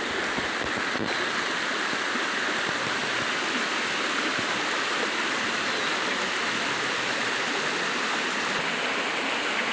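Steady rushing of a forest stream, with two sharp knocks about half a second in.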